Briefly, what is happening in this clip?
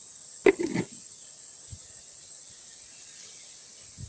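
Steady high-pitched chirring of insects, with a few short knocks and rustles from handling fishing gear near the microphone.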